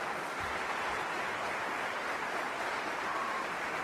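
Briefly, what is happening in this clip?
Theatre audience applauding steadily.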